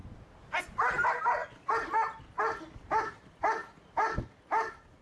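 A dog barking over and over, about two barks a second, starting about half a second in.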